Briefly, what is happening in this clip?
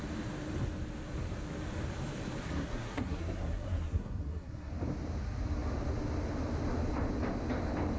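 Log flume boat riding through the ride's covered lift section, heard from aboard.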